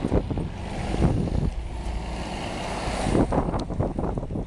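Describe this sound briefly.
Wind rumbling on a moving microphone.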